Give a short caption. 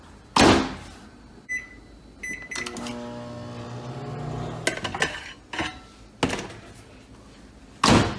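Microwave oven in use.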